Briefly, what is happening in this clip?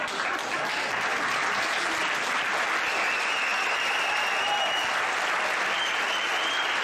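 Theatre audience applauding steadily, a dense, even clapping.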